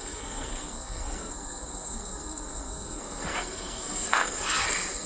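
Insects, crickets by the sound of it, trilling steadily and high-pitched in the grass and reeds, with a few faint rustles in the second half.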